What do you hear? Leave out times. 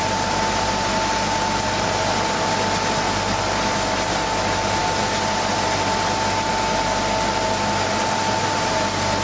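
Industrial conveyor-fed sanding machine running steadily while sanding a poplar wood snowboard core.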